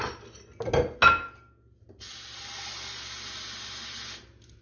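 A few clattering knocks and clinks of utensils against a metal pot, then a kitchen tap running steadily for about two seconds, filling a mug with water, and shutting off.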